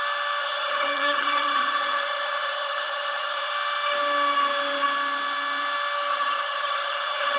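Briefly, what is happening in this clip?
CNC router spindle whining steadily as its fine engraving bit cuts a logo into a steel sheet.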